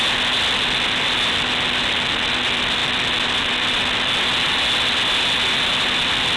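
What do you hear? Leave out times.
Steady, unchanging drone and hiss from on board a flying FPV aircraft: its motor and propeller running at constant speed with wind rush, over a steady hum.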